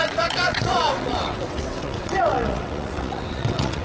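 Players shouting during a small-sided football match, with the shouts mostly in the first second and again briefly past the middle. Several sharp knocks, typical of a football being kicked, come near the start and again a little before the end.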